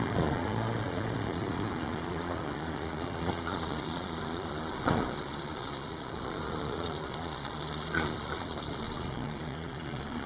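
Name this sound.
vehicle engine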